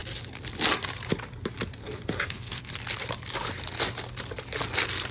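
Gift wrapping paper crinkling and tearing as a present is unwrapped by hand, in irregular rustles with a few sharper crackles about half a second in and about three and a half seconds in.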